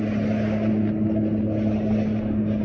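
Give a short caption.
Jet ski engine running at a steady speed.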